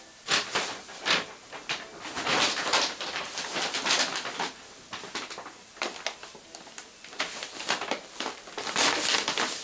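Brown paper shopping bag rustling and crinkling as it is carried, with scattered knocks and bumps; the loudest rustle comes about eight and a half seconds in.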